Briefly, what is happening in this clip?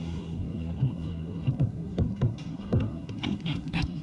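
Cordless drill motor running at a steady pitch while driving hinge screws.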